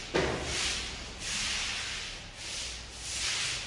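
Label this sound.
rubbing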